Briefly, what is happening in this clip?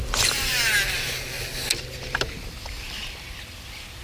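Steady low hum from a bow-mounted electric trolling motor, with baitcasting reel sounds.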